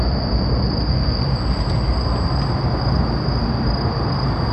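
Crickets trilling at a steady high pitch over a steady low rumble.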